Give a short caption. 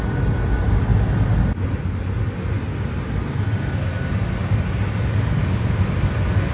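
Steady low roar of a glassblowing shop's glory-hole burner and floor fans. A few sharp metal clinks from the glassblower's tweezers cut across it.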